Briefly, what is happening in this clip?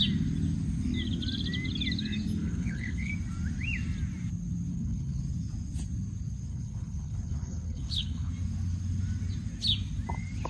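Small birds chirping and twittering in scattered bursts over a steady low rumble.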